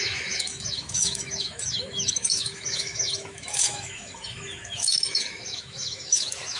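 Birds chirping: a quick falling chirp repeated about three times a second, with a few sharp clicks, the loudest about four and five seconds in.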